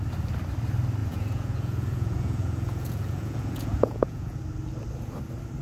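A motor vehicle engine running steadily at low revs, with two short high tones about three and a half seconds in.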